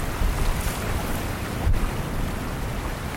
Changhua, Taiwan - waves
Strong winds, Sound waves, Zoom H6 MS
Changhua County, Fangyuan Township, 永興海埔地海堤, 9 March 2014